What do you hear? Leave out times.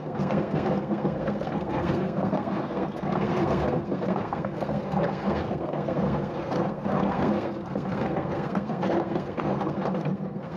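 Black walnuts in their shells being stirred and scrubbed by gloved hands in a stainless steel sink of water: a continuous wet clatter of nuts knocking against each other and the sink, with water sloshing.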